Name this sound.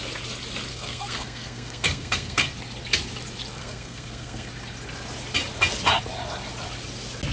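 water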